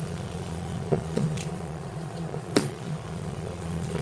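A few light clicks and taps from handling a plastic action figure: two about a second in, and a sharper one near the three-second mark, over a steady low hum.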